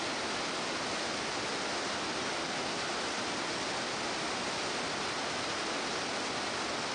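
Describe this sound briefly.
River waterfall and rapids swollen to flood stage, pouring whitewater in a steady, unbroken rush of water noise.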